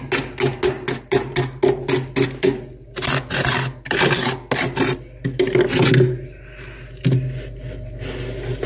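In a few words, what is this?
frost scraping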